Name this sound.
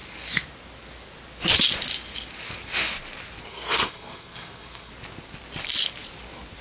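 child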